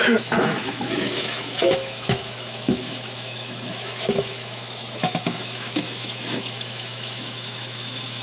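Tap water running in a stainless steel sink while a circuit board is rinsed, with a few short knocks scattered through.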